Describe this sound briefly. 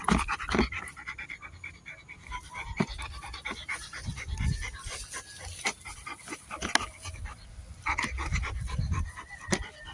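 Belgian Malinois panting hard while tugging on a rubber toy, with scuffling and scattered knocks from the toy and handling.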